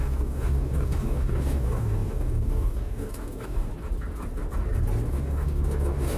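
Flat-four boxer engine of a modified Scion FR-S/Subaru BRZ-platform track car, with an aftermarket header and single-exit catback, idling in neutral while the car coasts at walking pace; a steady low rumble heard from inside the cabin.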